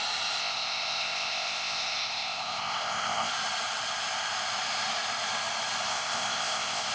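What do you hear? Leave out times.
Lockheed Martin F-35A Lightning II's single Pratt & Whitney F135 turbofan running on the ground.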